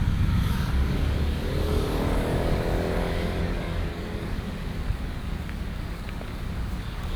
Ln., Sec., Anhe Rd., Da’an Dist., Taipei City - Walking in the rain
Thunder, Upcoming rain, traffic sound